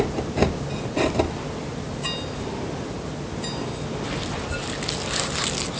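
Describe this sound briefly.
A knife on a wooden cutting board splitting and cutting a vanilla bean: light taps and short scrapes.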